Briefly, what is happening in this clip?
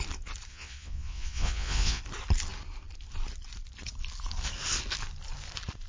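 Close-miked ASMR eating: crisp crunching and chewing of battered onion rings and a cheeseburger, in repeated bursts of loud crunches with softer chewing between them.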